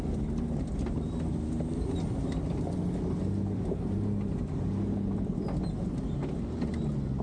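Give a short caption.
Off-road 4x4's engine pulling at low speed up a rough dirt track, heard from inside the cabin; its pitch rises and falls, with scattered small knocks and rattles throughout.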